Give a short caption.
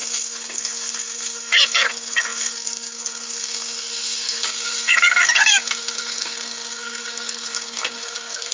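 Strips of bacon frying in a small nonstick skillet on an electric coil burner: a steady crackling hiss of sizzling fat.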